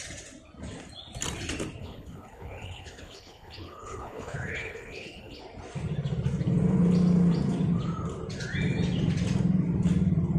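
Kutilang emas (ruby-throated bulbul) giving short rising whistled chirps, with wing flutters. A little over halfway through, a louder low buzzing drone with a fast pulse sets in and continues to the end, louder than the bird.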